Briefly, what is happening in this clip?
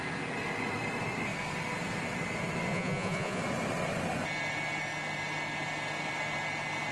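Fighter jet engines running on the ground.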